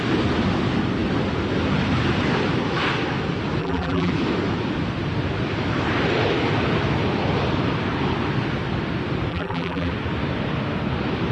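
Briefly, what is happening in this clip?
Jet engine noise of a landing Boeing 737, a loud, even rumble with no distinct tones.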